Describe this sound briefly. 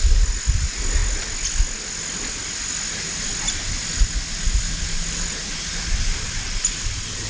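Insects chirring steadily in a single thin high tone.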